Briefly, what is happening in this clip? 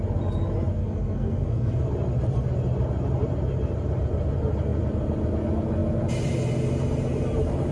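Volvo B9TL bus's six-cylinder diesel engine and Voith automatic gearbox heard from inside the saloon, droning steadily as the bus drives along, the pitch slowly rising and falling with speed.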